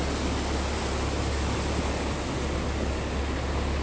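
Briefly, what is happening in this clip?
Car wading slowly through deep floodwater: a steady rush and swash of water around the wheels over a low, even drone.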